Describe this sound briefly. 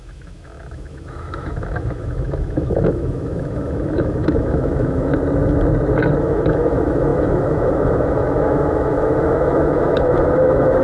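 Wind rushing over the microphone and the knobbly tyres of a cyclocross bike humming on wet tarmac, growing steadily louder and rising in pitch as the bike gathers speed downhill. A few sharp knocks come from bumps in the road.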